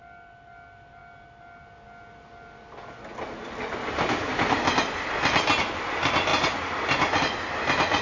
The train runs through, traffic sound
Zoom h2n MS+XY